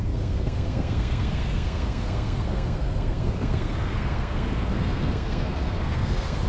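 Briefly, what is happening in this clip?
Wind buffeting the microphone with a steady rumble, over surf washing on a beach that swells and falls in slow waves.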